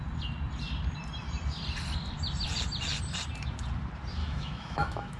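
Small birds chirping over a steady low background rumble, with one sharp click about five seconds in.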